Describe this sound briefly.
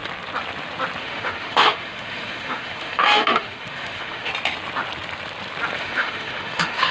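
Fish curry boiling hard in an aluminium kadai over a wood fire.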